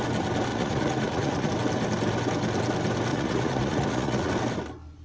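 Electric sewing machine running steadily, its needle stitching a zigzag seam through a paper practice sheet, then stopping sharply about four and a half seconds in.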